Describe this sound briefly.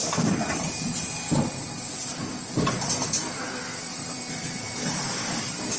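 Automatic N95 cup mask machine running: a steady high-pitched hiss under irregular mechanical knocks and clunks from its moving stations.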